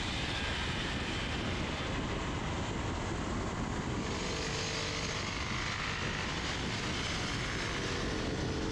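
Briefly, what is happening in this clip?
Wind rushing over the microphone of a camera on a moving motorbike at highway speed, with road and engine noise underneath.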